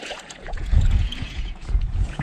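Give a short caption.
A hooked largemouth bass splashing at the surface as it is reeled in on a baitcasting reel, with scattered clicks and splashes.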